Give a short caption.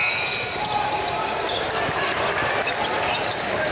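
A basketball bouncing and being dribbled on a hardwood gym floor, amid the chatter of spectators and players echoing in a large hall.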